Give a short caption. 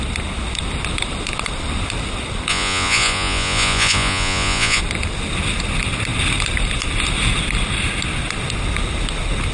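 Storm surf and wind at the water's edge, picked up by a GoPro HD camera.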